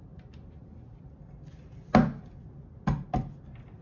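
Three short, sharp knocks on a hard surface: one loud knock about halfway through, then two more in quick succession about a second later.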